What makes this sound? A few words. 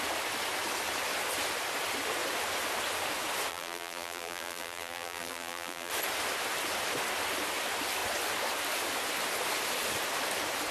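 stream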